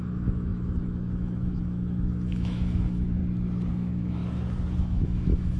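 A steady low mechanical drone at one fixed pitch, as from a large engine running, holding level throughout, with a few short handling clicks near the end.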